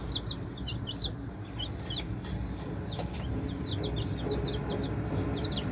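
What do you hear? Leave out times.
Baby chicks peeping.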